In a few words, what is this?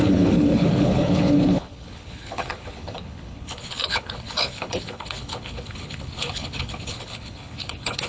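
ratchet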